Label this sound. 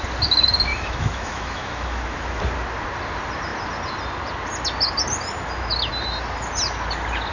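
birds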